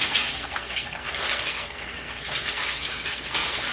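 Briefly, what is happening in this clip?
Battered chicken pieces deep-frying in a skillet of hot oil, sizzling and crackling steadily.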